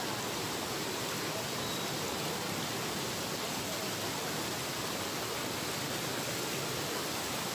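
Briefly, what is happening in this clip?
Floodwater of the overflowing Cimanuk River rushing through a village lane: a steady, unbroken rush of fast-moving water.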